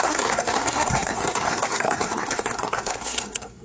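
Applause from a small group clapping by hand, a dense patter of claps that fades out near the end.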